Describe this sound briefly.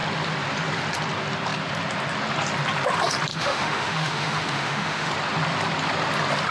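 River water running steadily past a rocky bank.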